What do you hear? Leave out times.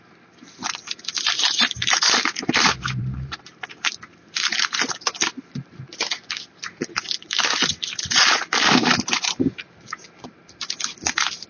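Foil football trading-card pack wrappers being torn open and crinkled by hand, in several bursts of crackling with short pauses between.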